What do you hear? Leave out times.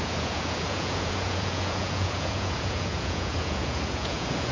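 Sea surf washing steadily on a sand beach.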